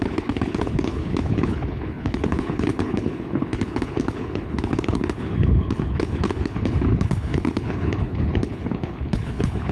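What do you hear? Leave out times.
Fireworks display: a rapid, continuous run of bangs and crackles from shells bursting overhead.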